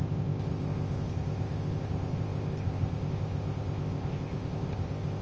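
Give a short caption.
Excavator's diesel engine running at a steady speed, heard from inside the cab as a constant low drone.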